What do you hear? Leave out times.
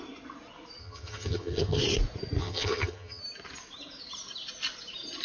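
Footsteps and rustling through grass and undergrowth.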